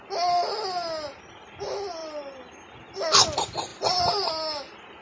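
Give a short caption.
A baby laughing in a run of high-pitched, falling squeals and giggles, about six bouts with short pauses between them.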